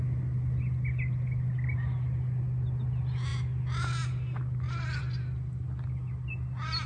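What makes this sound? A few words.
crow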